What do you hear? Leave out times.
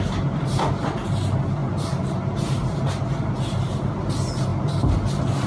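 Fanimation Benito ceiling fan running with a steady low hum, while hands handling the fan's switch housing make scattered clicks and knocks.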